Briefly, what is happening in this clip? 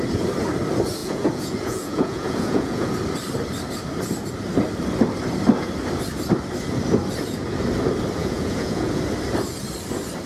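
Railway coach wheels rumbling and clicking over rail joints as a steam-hauled train's coaches pass close alongside on the adjacent track, with a steady rumble and frequent sharp clicks throughout.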